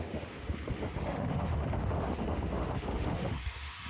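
Wind buffeting a phone's microphone outdoors, a steady rushing noise.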